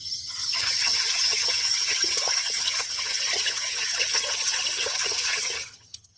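Garden hose spray nozzle spraying water into a bucket of water: a steady hiss and splashing that starts just after the beginning and cuts off about five and a half seconds in.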